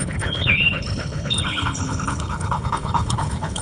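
Labrador retriever panting in quick, rhythmic breaths.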